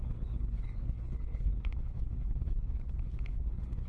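Steady low road and engine rumble inside the cabin of a moving Renault Megane 1.5 dCi four-cylinder turbodiesel, with two brief high clicks near the middle.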